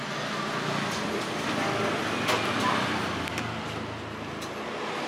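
Motor vehicle engine and traffic noise, swelling toward the middle and easing off, with a sharp click about two seconds in.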